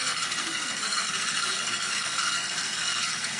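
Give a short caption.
Vertical bandsaw cutting through an aluminium frame member of a robot chassis: a steady high-pitched grinding noise of the blade in the metal.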